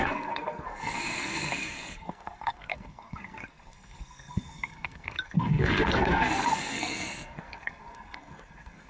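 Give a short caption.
A scuba diver breathing underwater through a regulator.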